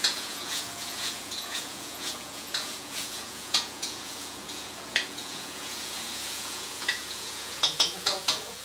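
Chilli chicken sizzling in a wok over a high gas flame, with a metal ladle clanking and scraping against the wok as it is stir-fried; a quick run of four clanks comes near the end.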